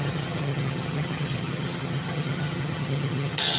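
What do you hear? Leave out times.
Steady low machine hum.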